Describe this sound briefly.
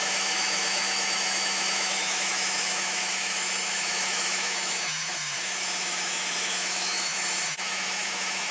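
DeWalt DWE7485 table saw running steadily, its blade teeth set just above the table taking a shallow cove cut as a pine block is slid slowly across it at an angle.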